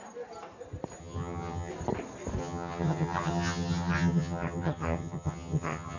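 Footsteps on a hard hallway floor, a loose run of uneven clicks and knocks, with faint talking in the background.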